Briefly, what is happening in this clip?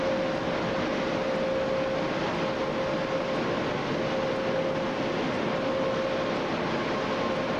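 Automatic car wash machinery running: a steady, loud rushing noise with a constant humming tone underneath.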